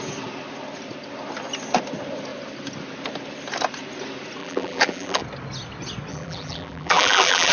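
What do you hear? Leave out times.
Opel Astra F's 1.4-litre four-cylinder petrol engine cranked and started after a few faint clicks.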